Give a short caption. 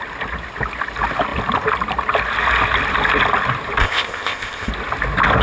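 Whitewater rushing and splashing around the bow of a plastic kayak running a rapid.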